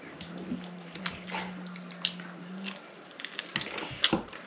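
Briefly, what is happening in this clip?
A person eating a meal: chewing, with many small, irregular clicks and taps.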